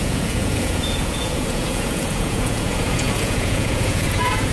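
Steady low rumble of a street-side paratha griddle stall, with a short high tone about a second in and a brief high chirp near the end.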